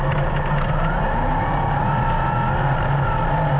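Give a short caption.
Dirt-track race car engines running at speed, a loud steady drone whose pitch wavers up and down as the cars circle the track.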